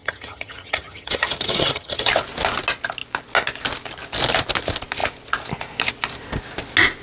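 A plastic bag crinkling in short, irregular crackles as it is handled, with a spoon scraping and stirring thick sour-cream dip in a bowl.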